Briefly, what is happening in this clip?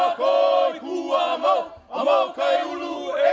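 A small group of voices, men and a woman, chanting together in Hawaiian in short phrases with brief breaks.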